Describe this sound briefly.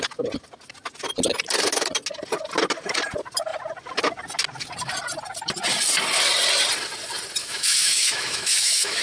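Hand tools and bolts clinking and tapping on a steel truck chassis rail, a run of short sharp knocks.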